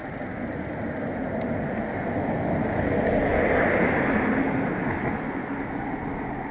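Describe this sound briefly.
Road noise from a bicycle moving along an asphalt road.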